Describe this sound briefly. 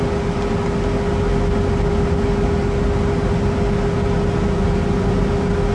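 Cabin sound of a Class 175 Coradia diesel multiple unit on the move: the underfloor diesel engine and running gear drone steadily with a held whine.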